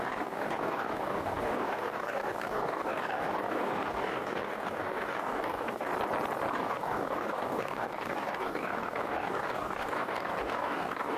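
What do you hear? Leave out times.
Steady rush of wind and road noise from a motorcycle riding along at a constant speed, the motor mixed into an even, unbroken roar.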